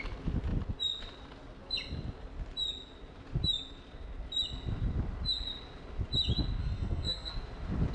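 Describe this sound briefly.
A bicycle being ridden.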